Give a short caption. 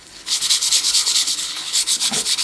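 A paper towel rubbing Yorkshire Grit abrasive paste onto a walnut pen blank turning on a wood lathe: a hissing rub in stretches with short breaks.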